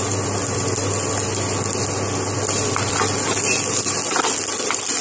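Chopped garlic sizzling in a little oil in a stainless steel pan over low heat, with a few sharp taps as a wooden spatula stirs it.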